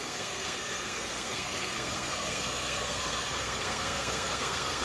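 Pot of fish simmering in gravy on the stove: a steady hiss that slowly grows louder.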